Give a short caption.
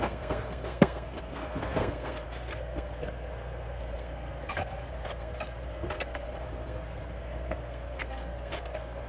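Hand work on a bench over a steady background hum: scattered clicks and knocks of small parts being handled.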